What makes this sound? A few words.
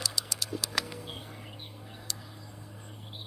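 fish splash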